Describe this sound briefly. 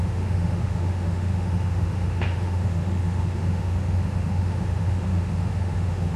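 Steady low electrical hum with hiss from the recording system.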